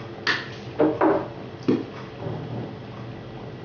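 Four sharp clicks and taps of kitchen utensils on cookware, each with a brief ring, all within the first two seconds.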